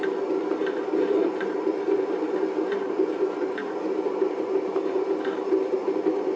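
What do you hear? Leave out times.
Monu-cut 24-inch vinyl and stencil cutting plotter running steadily as it cuts. Its motors and moving carriage make a loud, even mechanical drone.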